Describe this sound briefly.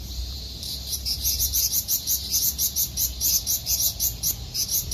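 Cicadas singing in summer.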